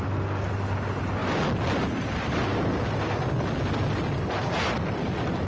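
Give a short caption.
Wind rushing over a moving phone microphone with city traffic going by, a steady loud noise with a low hum that comes and goes and a few short knocks.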